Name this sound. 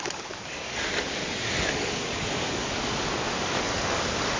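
surf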